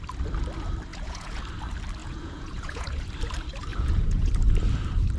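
Wind buffeting the microphone as a low rumble, with small waves lapping against breakwater rocks. The wind gusts harder about four seconds in.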